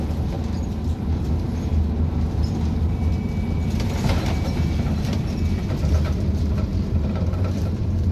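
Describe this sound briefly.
Cabin noise inside a Caio Millenium bus on a Scania K250UB chassis under way: the diesel engine's steady low drone with rattling from the body and fittings.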